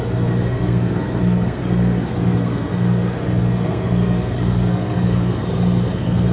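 Low electric hum of a rolled-ice-cream machine's refrigerated cold plate, with a slight regular waver about twice a second.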